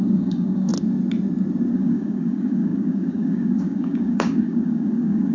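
Steady low hum from a television's speaker during a pause in a launch webcast's narration, with a few sharp clicks, the clearest about half a second in and about four seconds in.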